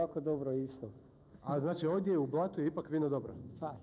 Rijeka, Croatia, Archive - Radio 051 Interview, Vinarija
Radio 051 interviews in the streets of Rijeka in 1994.
Interviews was recorded and conducted by Goggy Walker, cassette tape was digitising by Robert Merlak. Editing and location by Damir Kustić in 2017.
February 1994